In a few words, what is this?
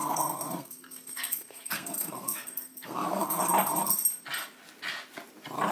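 dog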